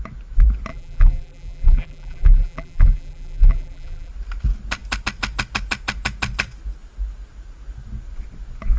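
Footsteps on a gravel path, then a fully automatic burst of about a dozen shots from a Polar Star HPA-powered airsoft rifle about four and a half seconds in. Near the end come heavy running footfalls with rustling.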